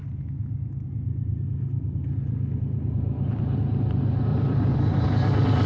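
BNSF GE diesel locomotives, led by an ES44DC, pulling an intermodal train toward the listener: a steady low engine rumble that grows louder and fuller as the train closes in.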